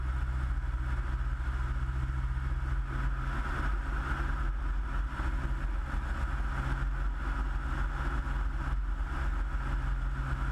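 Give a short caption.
Minimax ultralight aircraft's engine and propeller running steadily in level flight.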